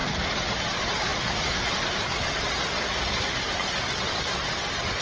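Steady rain falling, an even hiss that holds level throughout.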